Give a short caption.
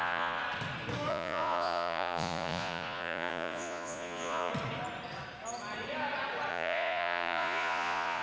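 Many young people's voices chattering and calling out together, echoing in a large sports hall, with a ball thudding on the court floor several times.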